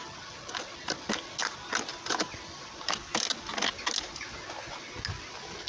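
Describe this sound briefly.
Sped-up handling sounds.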